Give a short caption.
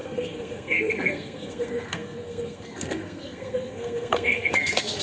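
House crows and common mynas at a food tub.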